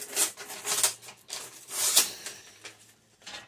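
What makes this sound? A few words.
paper packaging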